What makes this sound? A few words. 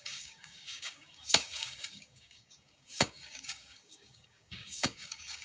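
pickaxe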